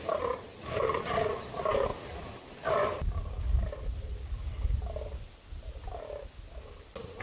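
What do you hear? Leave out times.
Rutting fallow bucks croaking.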